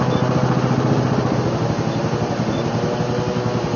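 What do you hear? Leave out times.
An engine runs steadily in the background throughout.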